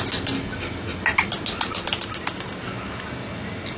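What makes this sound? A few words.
clicks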